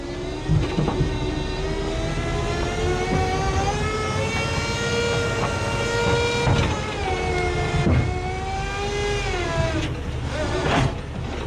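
A heavy machine's diesel engine runs steadily, its pitch rising and falling slowly as the machine moves, with several sharp metal clanks.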